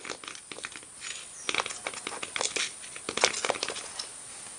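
Knife blade scraping around the inside edge of a metal cake tin, loosening a baked cake from the sides: a run of short scratchy scrapes, busiest in the middle.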